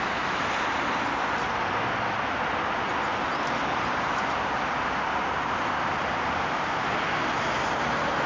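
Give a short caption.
Heavy expressway traffic noise: a steady wash of car and truck tyres and engines.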